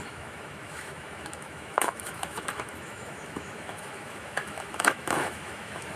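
Hands unwrapping and handling a plastic-wrapped box of tealight candles, making crinkling rustles and small clicks. The rustles come in short bursts about one and a half seconds in and again, louder, about four and a half seconds in, over a steady faint hiss.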